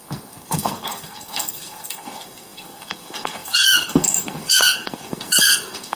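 A dog mouthing a squeaky ball, which squeaks three times about a second apart in the second half. There is a single sharp click a little after two and a half seconds in.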